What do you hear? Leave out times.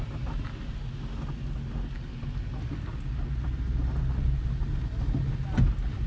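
Car interior noise while driving over a rough, unpaved dirt road: a steady low rumble of engine and tyres.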